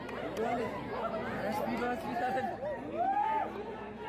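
Several voices close by talking and calling out over one another: spectators' chatter at a football match, loudest a little past three seconds in.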